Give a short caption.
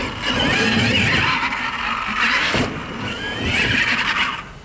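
Radio-controlled monster truck's electric motor and gears whining, the pitch rising and falling with the throttle, with a few sharp knocks as it hits ramps and lands.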